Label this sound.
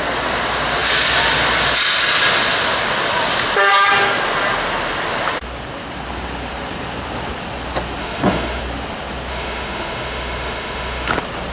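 train horn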